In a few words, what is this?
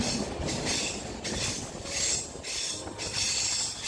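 train wheels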